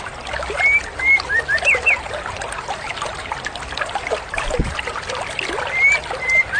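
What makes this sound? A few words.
white-rumped shama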